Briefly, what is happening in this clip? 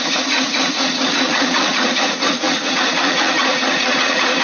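A turning gouge cutting into a large wooden bowl spinning on a Oneway 2436 lathe, a steady cutting noise over the machine's hum.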